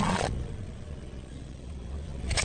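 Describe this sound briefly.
Car tyre rolling slowly over brittle objects on concrete and crushing them: four bursts of crackling and crunching.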